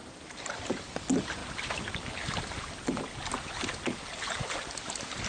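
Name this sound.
kayak paddle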